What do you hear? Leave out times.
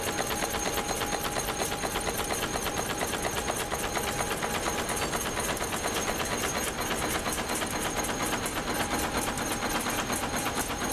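Manek N-2 wire nail making machine running steadily: a fast, even mechanical clatter of its heading and cutting strokes, with a steady hum underneath.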